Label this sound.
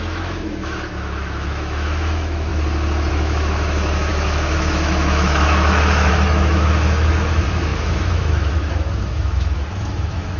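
rumble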